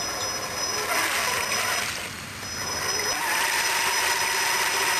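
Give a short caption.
Electric 1/6-scale RC monster truck driving afloat through pond water: a high motor whine with its tyres churning and splashing the water, coming in surges as the throttle is applied.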